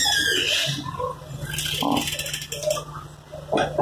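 Soft rustling of grosgrain ribbon being folded and pinched between fingers, fading after about a second, followed by a few faint handling sounds.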